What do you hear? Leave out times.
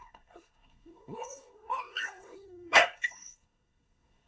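Dachshunds howling: long wavering howls that slide down in pitch, two voices at once in places, broken by several sharp barks.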